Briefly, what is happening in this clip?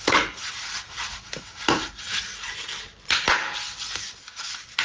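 Plastic clicks, knocks and rubbing as the JBL Link 10 speaker's fabric-covered outer shell is slid back over its inner chassis and pressed home onto its circular pins. The clicks come at irregular intervals, with soft rubbing between them.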